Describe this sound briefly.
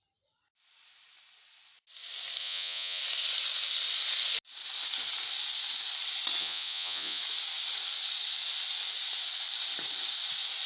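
Chopped onions and tomatoes frying in a hot metal pan: a loud, steady sizzle with a few sudden short breaks, while a metal spoon stirs them.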